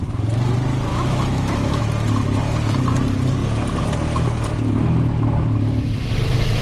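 Side-by-side UTV engine running at low, steady speed as it crawls down a rocky trail, a low drone. About six seconds in, the sound gets louder with more hiss on top.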